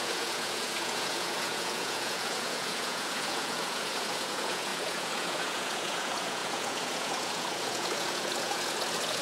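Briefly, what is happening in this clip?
Small stream and waterfall running over rocks in a steady trickle, growing slightly louder as it comes closer.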